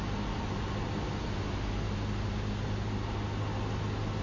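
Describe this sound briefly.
Cessna 172's single piston engine and propeller droning steadily in flight, heard inside the cabin.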